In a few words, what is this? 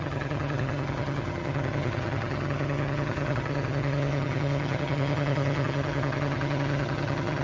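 diesel engine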